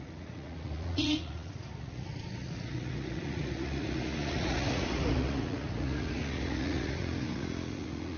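A motor vehicle passes on the road, its engine and tyre noise building to a peak around the middle and then fading away. A short sharp sound stands out about half a second in.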